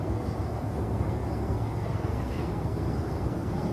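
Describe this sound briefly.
Outdoor street ambience: a steady low hum under an even background of noise.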